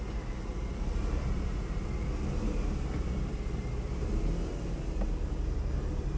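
Car running and moving slowly, a steady low rumble of engine and tyres heard from inside the car.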